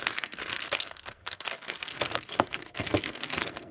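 Clear plastic packaging bag crinkling as hands rummage in it and pull items out, a dense run of crackles with a few sharper ones in the second half.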